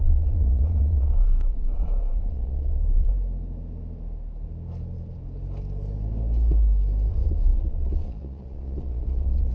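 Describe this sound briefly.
Jeep Wrangler JK engine running at low trail speed over a rough dirt track.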